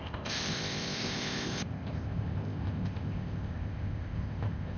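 Airliner cabin noise: a steady low rumble under an even hiss of air. About half a second in, a much louder rush of hiss starts and cuts off suddenly about a second and a half later.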